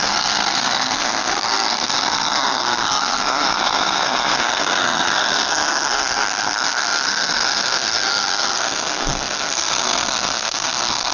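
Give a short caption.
MIG welding arc sizzling steadily as beads are laid welding steel high steer arms onto a Dana 60 steering knuckle.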